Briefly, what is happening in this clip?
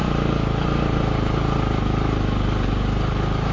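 Motorcycle engine running steadily as the bike is ridden slowly along a rough dirt track.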